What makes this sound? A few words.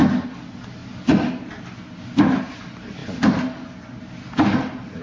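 wooden dummy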